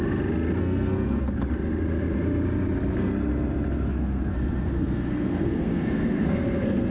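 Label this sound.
motorcycle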